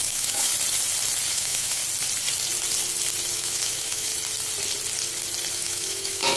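Sliced onions and crushed garlic sizzling as they fry in hot mustard oil in a kadai. A faint steady hum comes in about two and a half seconds in, and there is one short knock near the end.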